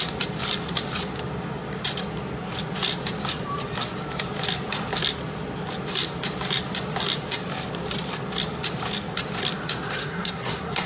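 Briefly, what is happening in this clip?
A cucumber being pushed across a handheld plastic mandoline slicer: quick, crisp slicing strokes as each slice is shaved off, repeated in fast irregular runs.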